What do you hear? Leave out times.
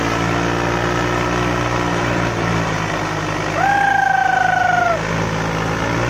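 John Deere 5210 tractor's diesel engine running hard under load in a tug-of-war pull.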